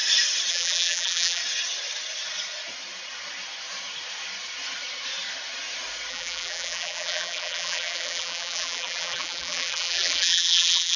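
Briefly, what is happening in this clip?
Gear-driven rope-twisting machine running as cotton strands twist into rope, a steady rasping hiss that shifts abruptly in level and tone several times.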